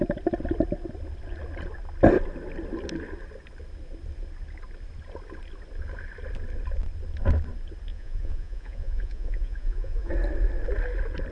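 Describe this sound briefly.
Muffled underwater sound picked up by a GoPro in its waterproof housing: a steady low rumble of moving water with irregular gurgling bubbles and a few sharp clicks.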